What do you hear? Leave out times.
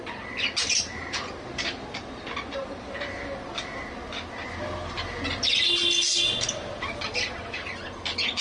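Pet budgerigars chirping and chattering: scattered short, high calls.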